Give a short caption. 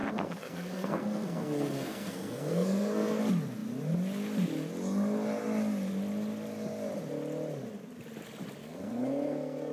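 Jet boat engine revving up and down over and over as the boat runs and turns hard on the river, its pitch rising and falling in repeated swells.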